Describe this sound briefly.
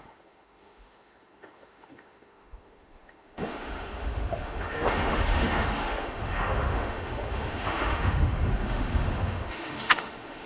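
Wind gusting on the microphone.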